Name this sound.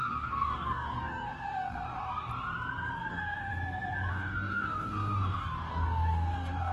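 fire engine siren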